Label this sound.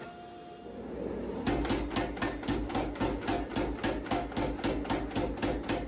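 power hammer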